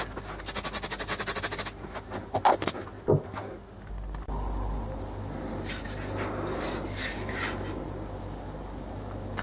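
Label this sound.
spray can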